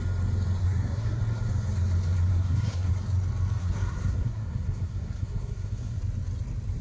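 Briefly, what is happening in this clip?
Diesel-hauled freight train crossing a rail overpass.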